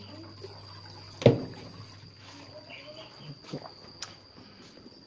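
Water trickling and dribbling under a steady high-pitched trill, with one loud knock about a second in and a sharp click about three seconds later.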